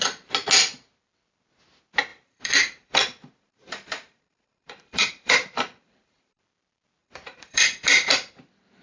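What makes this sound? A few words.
crank wrench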